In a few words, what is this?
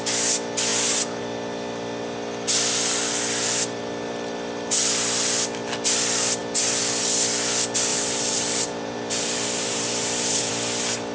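spray gun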